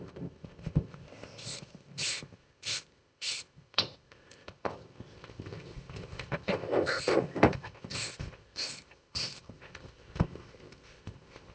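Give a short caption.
Braided fishing line being sawn through the urethane adhesive that bonds a car windshield.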